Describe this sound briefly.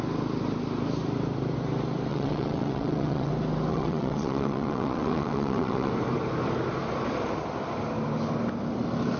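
Diesel engines of large tour coaches climbing a steep grade under load and passing close by, a continuous heavy engine drone that shifts in pitch as the buses go by.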